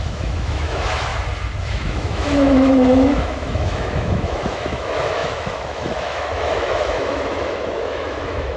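Swiss Airbus A220-300's Pratt & Whitney PW1500G geared turbofans running as the jet rolls along the runway. About two seconds in, a loud, short humming tone dips slightly in pitch and stands out over the steady engine noise: the odd engine noise the A220 is known for.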